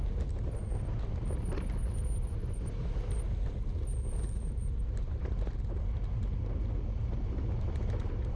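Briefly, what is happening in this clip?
Wind rushing over a bike-mounted GoPro's microphone on a fast road-bike descent, a loud steady rumble mixed with tyre noise on the asphalt.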